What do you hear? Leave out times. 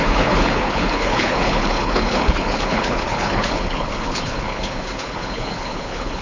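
Empty flat wagons of a KiwiRail freight train rolling past on the rails, with wheel clicks and a thin high wheel squeal. The sound fades steadily as the last wagon goes by.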